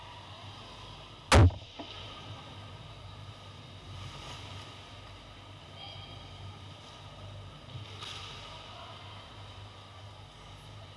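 One very loud, sharp crack a little under one and a half seconds in, a hockey puck struck hard close to the microphone. A steady low rink hum with faint skate and stick noise runs under it.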